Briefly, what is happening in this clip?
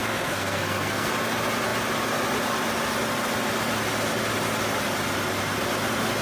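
Michigan wheel loader's diesel engine running as the machine works in mud.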